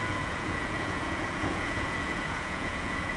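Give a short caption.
Keihan 600 series electric train running, heard from inside the car: a steady rumble of wheels on rail under a constant high whine, with a couple of short knocks along the way.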